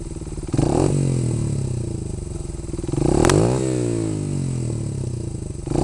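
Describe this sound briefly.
Honda Ape's single-cylinder four-stroke engine running through a Nankai Power Comp aftermarket muffler.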